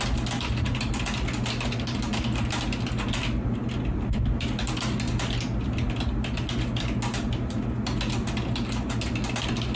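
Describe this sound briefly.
Typing on a computer keyboard.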